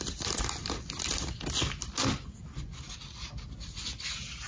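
1990 Fleer baseball cards and their packaging being handled: crisp rustling, crinkling and scraping of card stock and wrapper, with a sharp snap a little past two seconds, then softer rustling.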